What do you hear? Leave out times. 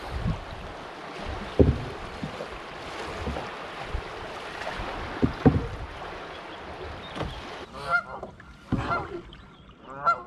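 Rushing river water past a canoe running a riffle.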